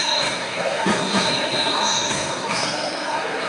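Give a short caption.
Basketball dribbling on a hardwood gym floor while players, coaches and spectators shout and call out, all echoing in a large gym.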